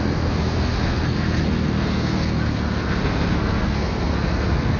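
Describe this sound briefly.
Racing go-kart engine running at speed, heard onboard. It is a loud, steady drone with little change in pitch.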